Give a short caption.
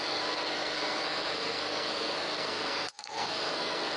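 Farm generator running with a steady, multi-toned hum.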